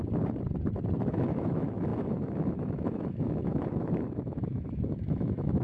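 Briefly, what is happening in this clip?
M1 Abrams tank driving over desert ground: a steady rumble of the gas-turbine engine and tracks.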